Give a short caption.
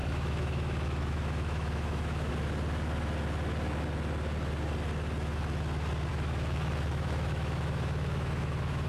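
Small single-engine light airplane's piston engine and propeller running steadily in flight, heard inside the cabin as a loud, constant low drone.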